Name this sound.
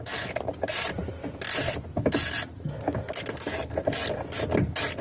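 ratchet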